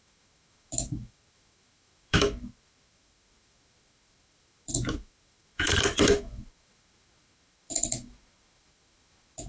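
Computer keyboard keystrokes and mouse clicks in short separate bursts with silence between, the longest a quick run of keystrokes about five and a half seconds in.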